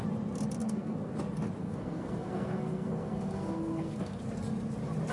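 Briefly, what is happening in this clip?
Electric commuter train running along the line, heard from inside the front car: a steady rumble of wheels on rails and running gear, with faint wavering whine over it.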